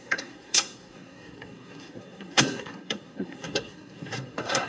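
Hand ratchet working the brake master cylinder mounting nuts: uneven runs of ratchet clicks and metal-on-metal clinks, with one sharp knock about halfway through.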